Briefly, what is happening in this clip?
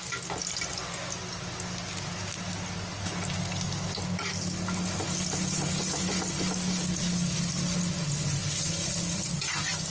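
Garlic and shrimp paste frying in oil in a wok, with a metal spatula scraping and clicking against the pan.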